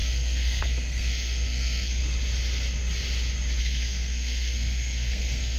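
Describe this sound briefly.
A steady high hiss over a low, even hum.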